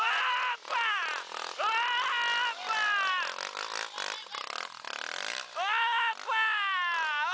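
Trail motorcycle (dirt bike) engine revving hard in repeated bursts as it powers up a steep, loose dirt climb, the pitch falling in most bursts. Riders are shouting and cheering close by.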